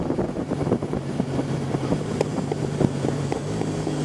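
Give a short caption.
Motorcycle engine at speed on a race track, heard from an onboard camera with wind rush.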